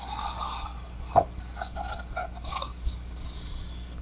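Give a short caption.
Large glossy pages of a heavy coffee-table art book being turned by hand: paper rustling and sliding in patches.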